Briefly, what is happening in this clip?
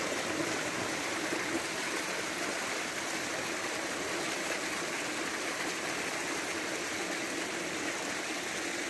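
Spring water gushing out from under the ground and pouring down a rock face: a steady rush of splashing water.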